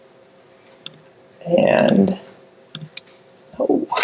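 A few faint laptop clicks from the presenter's computer, with a short burst of a voice about two seconds in and another brief sound just before the end.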